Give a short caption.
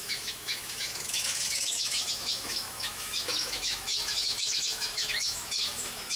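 A group of sparrows chirping.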